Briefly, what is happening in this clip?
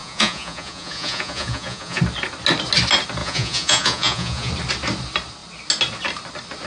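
A spoon stirring a ketchup-and-mustard sauce in a small glass bowl, clicking against the glass at irregular intervals.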